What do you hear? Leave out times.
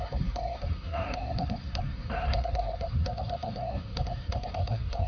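Morse code (CW) on an amateur HF transceiver's speaker: a station calling CQ, heard as a keyed, steady-pitched tone over band hiss.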